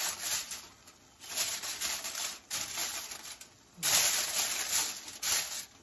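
Aluminium foil crinkling in about five short bursts as hands press and crimp it over the rim of a pan to cover the finished paella.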